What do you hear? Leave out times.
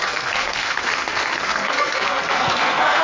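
Audience applauding.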